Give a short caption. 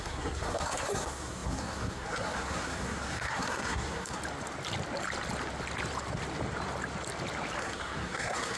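Kayak paddle strokes in shallow lake water.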